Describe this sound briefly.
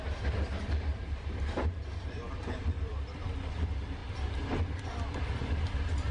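Passenger train running, heard inside a sleeper compartment: a loud, steady deep rumble with occasional knocks and rattles.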